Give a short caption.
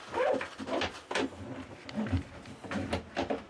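Short hand drain snake being worked into a bathtub drain to clear a clog: irregular clicks, knocks and scraping of the metal cable against the drain and tub.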